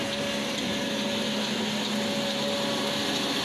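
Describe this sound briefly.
An old black diesel engine (a 'Kala' Ruston-type) running steadily and driving a wheat grinding mill through a long flat belt, the mill grinding with a steady mechanical noise.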